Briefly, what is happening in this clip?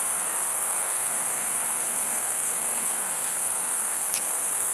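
Steady, high-pitched chorus of insects, unbroken and even throughout, with a few faint ticks.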